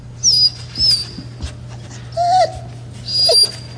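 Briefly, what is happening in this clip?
Australian Shepherd whimpering, a string of about five short, high-pitched whines: excited whining for a new toy.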